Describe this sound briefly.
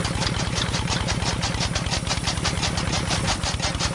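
Small motor of a miniature rice thresher running steadily with a fast, even chatter as it spins the threshing drum.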